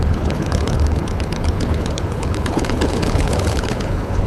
Ivan pl.Zajc, Rijeka, Pigeons Invasion